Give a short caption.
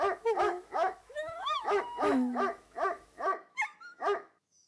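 Small dogs barking and yapping in bursts.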